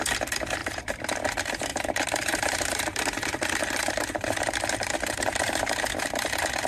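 Magnetic stir plate running, its stir bar spinning in the water of a foam-cup calorimeter, with a steady, rapid rattle.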